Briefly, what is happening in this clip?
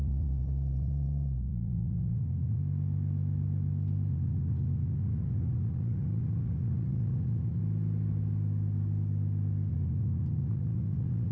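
Exhaust of a Toyota Aristo's 2JZ twin-turbo inline-six, heard right at the tailpipe while driving.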